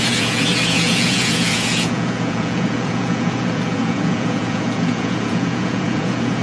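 Cooking-oil spray hissing steadily onto raw chicken drumsticks, cutting off about two seconds in. A steady low hum runs underneath throughout.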